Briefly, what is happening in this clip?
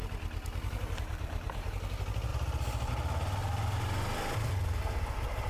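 2018 Suzuki GSX250R's parallel-twin engine idling with a steady low pulse.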